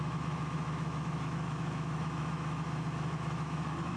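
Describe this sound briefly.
Diesel engine of a 1979 Bantam C-366 hydraulic crawler excavator running steadily, its note shifting slightly now and then as the boom, bucket and hydraulic thumb are worked and the upper swings.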